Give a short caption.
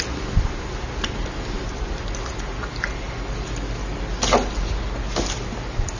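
Hands handling a KFC crispy fried chicken thigh burger: the sesame bun top is lifted and pressed back down onto the crumbed fillet, giving soft squishes and scattered light crackles and clicks.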